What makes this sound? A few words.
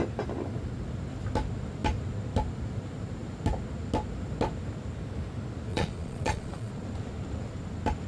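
knocking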